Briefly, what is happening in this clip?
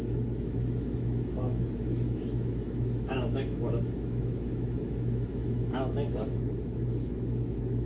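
A Miller packaged air-conditioning unit running, heard through a house register: a steady low hum with a rumbling rush of air, unchanging throughout.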